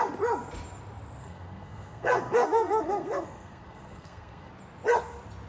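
Dog barking in alarm at a grizzly bear in the yard. The barks come in three bursts: a couple near the start, a quick run of about five in the middle, and a single bark near the end.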